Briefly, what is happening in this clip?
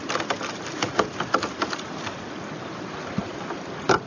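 River water rushing steadily through and around a metal gold sluice box.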